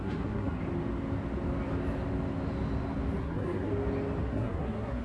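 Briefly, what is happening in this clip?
Metro train heard from inside the carriage while running on elevated track: a steady running noise with a constant low hum.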